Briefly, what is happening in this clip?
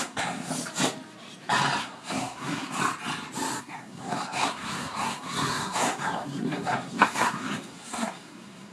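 A bulldog and a Boston terrier play-fighting: dog growls amid a rapid, uneven run of short clicks and scuffles.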